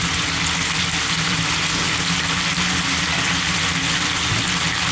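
Scallops and chorizo frying in oil and garlic butter in a frying pan: a steady sizzle, bubbling away nicely.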